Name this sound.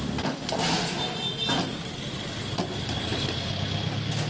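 traffic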